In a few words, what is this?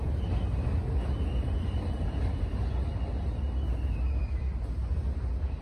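subway train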